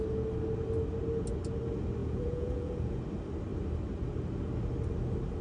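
Steady cockpit rumble of a Boeing 737-500 sitting on the runway with its CFM56-3 engines at idle. A steady whine runs through it and drops out about three seconds in, and two faint ticks come about one and a half seconds in.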